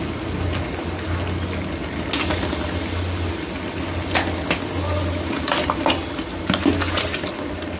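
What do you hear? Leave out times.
A metal ladle knocking and scraping against a large metal cooking pot as raw mutton is tipped into frying gravy and stirred, with a sizzle and a steady low hum underneath.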